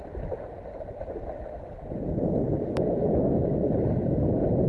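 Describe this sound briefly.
Wind buffeting the microphone and water lapping against the hull of a small boat.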